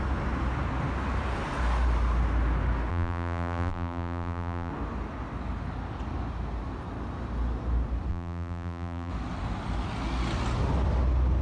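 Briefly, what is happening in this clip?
Street traffic: cars driving past.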